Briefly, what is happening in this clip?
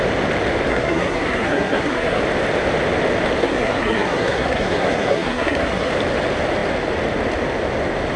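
Shallow creek running over rocks and cobbles: a steady, unbroken rush of water.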